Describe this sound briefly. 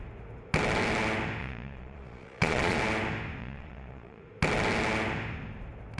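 Electromagnetic railgun test shots and projectile impacts.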